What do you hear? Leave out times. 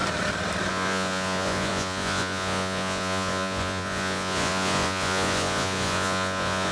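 Yamaha outboard motor running steadily, with wind and choppy water sloshing around the boat.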